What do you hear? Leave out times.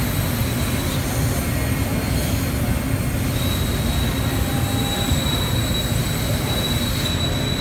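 LVD Strippit ToolCell electro-hydraulic press brake running.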